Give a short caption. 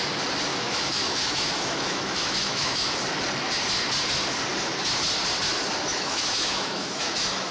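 New York City subway R142 train pulling out of the station. A steady rumble with a faint high whine as it starts off.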